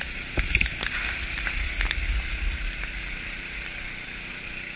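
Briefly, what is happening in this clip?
Steady hiss of spraying water, with wind rumbling on a body-worn action camera's microphone.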